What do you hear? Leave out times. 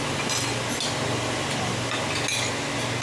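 Forks and chopsticks clinking against plates and a grill pan during a meal.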